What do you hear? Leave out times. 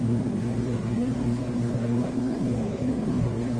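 Steady room tone: a constant low electrical hum over a soft hiss, unchanging throughout.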